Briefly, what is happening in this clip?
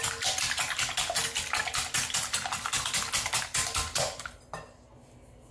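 Wire whisk beating raw eggs in a glass bowl.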